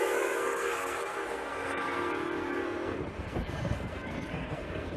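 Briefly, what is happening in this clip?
Milwaukee Road 261, a 4-8-4 steam locomotive, blowing its steam whistle for the road crossing in a series of long blasts with short breaks, several notes sounding together.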